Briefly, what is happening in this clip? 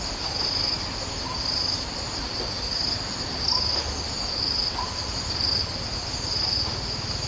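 Insects calling.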